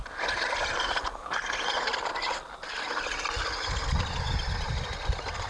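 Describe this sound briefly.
Small RC toy tank's tracks scraping and crunching over gravel in several short spurts, with brief stops between them.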